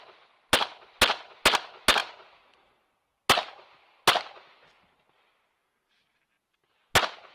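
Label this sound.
pistol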